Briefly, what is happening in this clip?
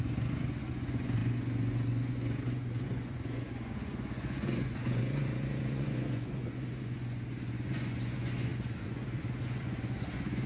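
ATV engine running at a fairly steady speed.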